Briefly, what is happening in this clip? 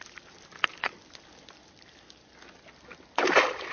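Light handling clicks.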